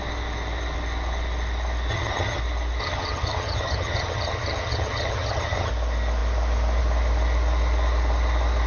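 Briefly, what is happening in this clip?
Noisy old electric table fan running: a steady low hum with a thin whine above it, and three runs of fast, high ticking.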